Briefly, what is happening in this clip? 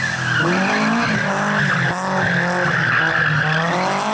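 A Honda Civic hatchback's engine revving hard and dropping back again and again as it is driven flat out around a tight course, with tyres squealing through several of the turns.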